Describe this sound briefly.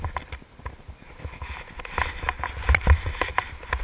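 Skis swishing and hissing through deep powder snow on a fast descent.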